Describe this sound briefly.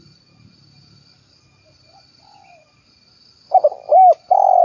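Spotted dove cooing.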